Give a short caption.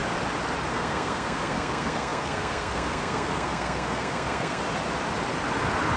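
Steady rush of city road traffic.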